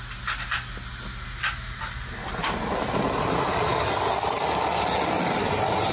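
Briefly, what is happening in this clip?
Lionel O-scale Santa Fe diesel locomotive running along model railroad track.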